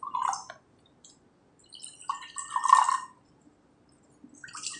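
Sugar cane drink glugging from an opened aluminium can into drinking glasses, in three separate pours, one near the start, one in the middle and one near the end.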